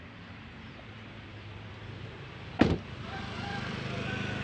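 A car door, the Honda Freed's front door, shutting with a single thud about three seconds in, over a steady street hum.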